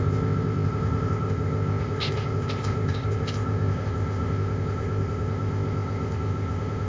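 A steady low mechanical hum with several steady higher tones above it, unchanging throughout, with a few faint light clicks about two and a half to three and a half seconds in.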